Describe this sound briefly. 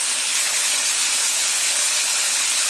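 Bignami RCA M134 paper-converting machine running, paper strips feeding off reels over rollers: a steady mechanical hiss with a faint steady hum.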